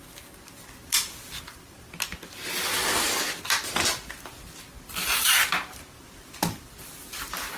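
Rotary cutter blade rolling through fabric along an acrylic ruler on a self-healing cutting mat, in two gritty strokes of about a second each. A sharp click about half a second in and a few clicks and a knock come from the cutter and ruler being handled.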